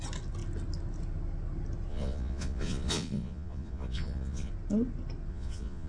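A metal spoon clinking and scraping against a ceramic plate of fried noodles, then hands handling a crispy fried prawn, making scattered small clicks and rustles. Twice there is a brief murmur of a woman's voice.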